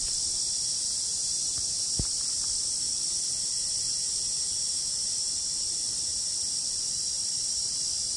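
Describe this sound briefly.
Dense, steady chorus of insects at dusk, a continuous high shrill buzz.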